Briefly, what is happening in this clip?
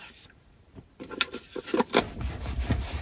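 Paper towel rubbing back and forth over a perforated leather car seat as it is wiped clean, in two long spells.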